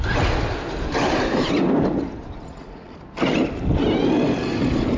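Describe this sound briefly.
Traxxas X-Maxx electric RC monster truck's brushless motor and drivetrain whining in repeated bursts of throttle, the pitch rising and falling with each run. Sharp thuds cut through.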